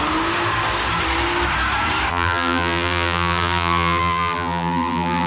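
Two drift cars drifting in tandem, engines held at high revs with the pitch rising and falling, over a continuous screech of sliding tyres.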